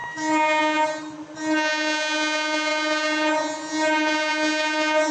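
Horn of an approaching EMU electric local train sounding at one steady pitch: a blast of about a second, then a long blast of about four seconds.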